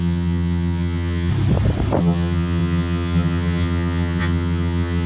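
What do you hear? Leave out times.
Lamborghini Performante's V10 engine idling steadily, with an even low hum.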